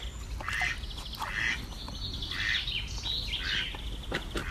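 White domestic ducks quacking: about half a dozen short, rasping quacks over four seconds.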